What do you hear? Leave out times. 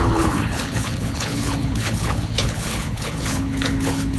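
Cattle mooing: a few long, low, steady calls.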